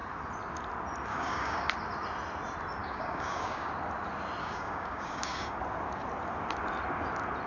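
Steady distant motorway traffic noise, with faint bird chirps over it and a single sharp click about one and a half seconds in.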